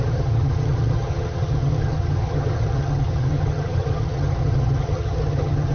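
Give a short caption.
A steady, unchanging low hum with a buzzing undertone and no other events.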